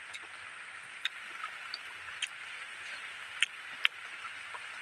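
Close-up eating sounds of a man eating by hand from a banana leaf: chewing with short, sharp mouth smacks and clicks, about half a dozen, the loudest a little after three seconds in and again near the end, over a steady high hiss.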